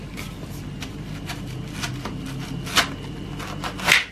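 Kitchen knife slicing through a banana blossom on a plastic cutting board: a run of small crisp cuts and ticks, with a sharper crack about three seconds in and a louder one near the end.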